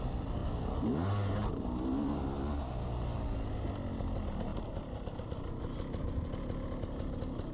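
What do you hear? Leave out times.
Dirt bike engine heard on board while riding off-road trails, revving up and falling back again and again as the throttle opens and closes.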